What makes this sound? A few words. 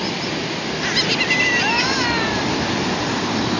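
gull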